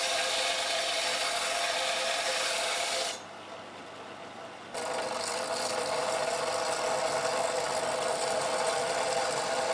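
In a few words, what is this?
belt sander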